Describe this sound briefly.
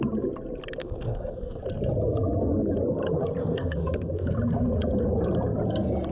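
Scuba divers' exhaled regulator bubbles heard underwater: a loud, low bubbling and gurgling rush that comes in uneven surges with occasional crackles.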